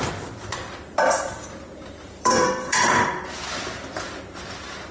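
Kitchenware clanking as seasoned potato pieces are put onto a metal baking tray: three sharp knocks with a brief metallic ring, one about a second in and two close together about two and a half seconds in.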